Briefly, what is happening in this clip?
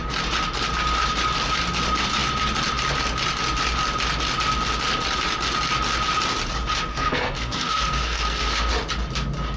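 Slats of a venetian blind (jalousie) clattering as a cat bats and paws at them.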